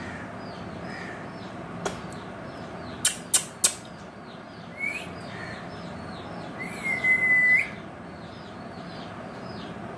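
Indian ringneck parrot (rose-ringed parakeet) calling in its cage. There is a short rising call, then a shrill call about a second long near the middle, over a faint high chirping repeated about three times a second. A few sharp clicks come just before the calls, and a run of quick clicks comes near the end.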